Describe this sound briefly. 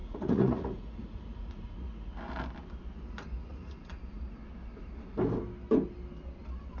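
Wood fire burning in a small sheet-metal stove under a pot of boiling potatoes.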